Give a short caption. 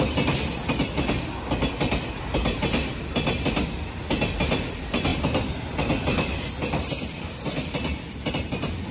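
Railway train passing close by, its cars rumbling and clacking over rail joints.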